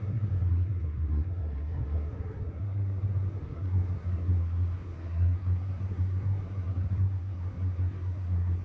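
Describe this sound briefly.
1992 Volkswagen Corrado SLC's VR6 engine through a TT stainless cat-back exhaust, a steady low exhaust rumble as the car drives out of sight inside a concrete parking garage.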